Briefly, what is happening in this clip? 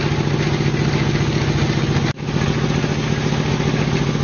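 Band sawmill running steadily, its engine drone under the hiss of the band blade sawing through a log lengthwise.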